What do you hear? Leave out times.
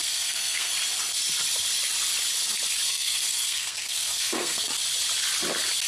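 Water running in a steady, strong stream.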